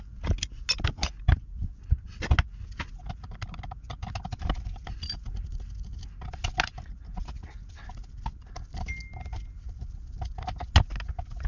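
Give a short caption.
Irregular metal clicks, clinks and knocks from a Holley two-barrel carburettor being taken apart by hand with a screwdriver, its metal parts and screws knocking against each other and against a steel bench plate.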